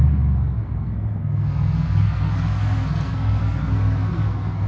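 A low, steady engine rumble, like a vehicle running at idle, with a hiss joining about one and a half seconds in.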